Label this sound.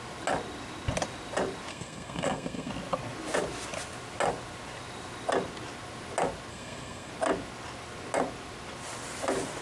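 wooden clock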